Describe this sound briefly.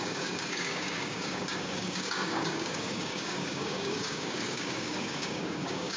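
Reversible concrete drum mixer running steadily while it discharges its load of concrete mix, a constant dense machine noise with no clear beat.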